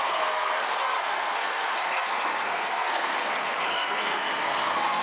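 Large audience applauding and cheering steadily, with voices calling out over the clapping.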